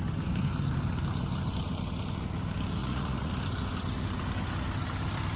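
Cobra-style roadster engines idling steadily, a low, even engine note with no revving.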